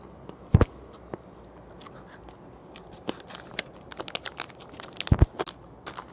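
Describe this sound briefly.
Close-miked handling and mouth sounds.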